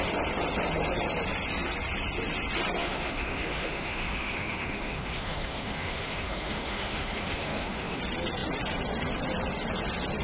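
A steady rushing hiss, like machinery or airflow running in the background, with one short click about three seconds in.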